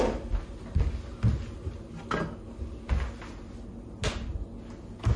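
Scattered light knocks and clicks of kitchen handling, roughly one a second, after a short, louder noise at the very start.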